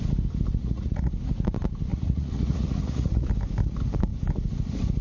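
Motorcycle on the move with heavy wind buffeting on the microphone, a steady low rumble, and scattered short clicks and knocks throughout.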